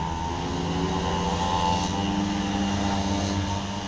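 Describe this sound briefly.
A motor drones steadily in the background over a low rumble, its pitch sliding slowly up and down.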